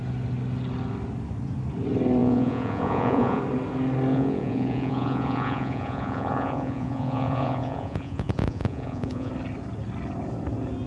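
Aerobatic propeller plane's engine droning overhead during a smoke-trailing dive. It gets louder and fuller about one and a half seconds in, then eases off. A few sharp knocks come near the end.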